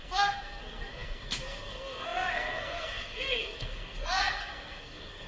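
Ringside voices shouting loud drawn-out calls at a kickboxing bout: a call about half a second in, a longer stretch of calling from about two to three and a half seconds, and another call at about four and a half seconds, over a background crowd hum. A single sharp knock about one and a half seconds in.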